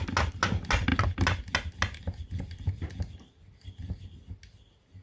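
A benchtop mini milling machine clicking evenly, about three to four times a second, as its countersink bit is lowered toward the part; the clicks fade out about three and a half seconds in, followed by a few faint ticks.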